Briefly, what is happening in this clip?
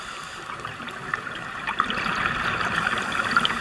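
Scuba regulator exhalations heard underwater.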